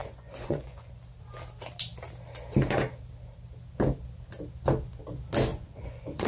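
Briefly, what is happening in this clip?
Sky-blue slime being squeezed, poked and stretched by hand, giving off irregular sticky clicks and pops.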